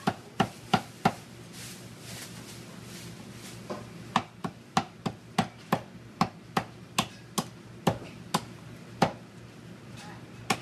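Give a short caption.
Meat cleaver chopping ribs into pieces on a wooden butcher block.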